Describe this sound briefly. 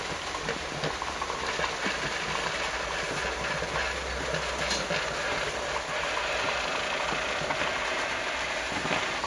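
Small vertical steam engine of a steam launch running: a steady hiss and mechanical clatter.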